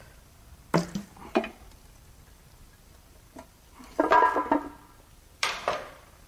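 Metal clanks and knocks as the oil pan is worked loose and pulled off a Nissan SR20DET engine: a couple of sharp knocks a half to one seconds in, a louder ringing clank about four seconds in, and another knock near the end.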